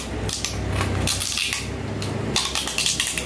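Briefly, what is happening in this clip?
Clear packing tape being pulled off its roll in several short ripping bursts as it is wound around an aluminium pipe, over a steady low hum.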